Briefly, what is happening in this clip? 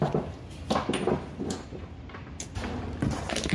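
Rummaging through a cardboard box of clothes and small items: fabric and cardboard rustling, with irregular knocks and thumps as things are moved and set down.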